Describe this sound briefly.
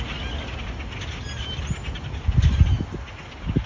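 A large flock of small dark birds calling overhead, a steady mass of overlapping chirps. Underneath runs a low rumble of wind on the microphone.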